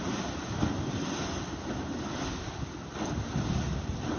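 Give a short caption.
Ship's propeller turning half out of the water.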